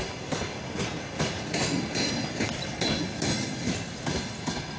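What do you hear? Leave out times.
VL82M dual-system electric locomotive running past at the head of a passenger train arriving at a station.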